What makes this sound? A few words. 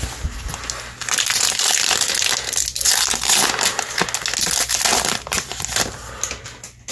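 foil wrapper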